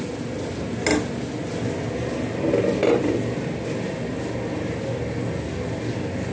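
Two clanks of cookware about two seconds apart, the second and louder one as a glass lid is set on a nonstick pan, over a steady low background noise.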